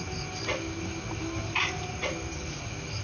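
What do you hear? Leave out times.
Night insects, crickets, trilling faintly.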